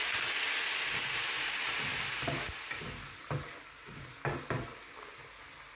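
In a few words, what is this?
frying food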